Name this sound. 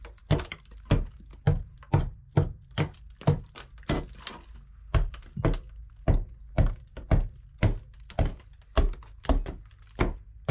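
impacts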